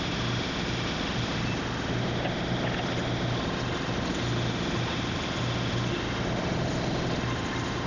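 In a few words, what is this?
milling machine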